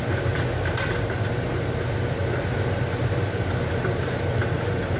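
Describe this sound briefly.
A motor running steadily with a low hum, with a few faint clicks and taps scattered through it.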